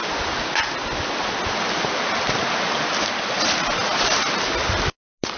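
Brook running steadily, with a single sharp click about half a second in and a brief cut-out to silence near the end.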